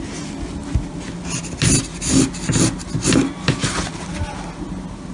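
Pencil scratching across a felt sheet in a few short strokes, with the felt being rubbed and shifted under the hand.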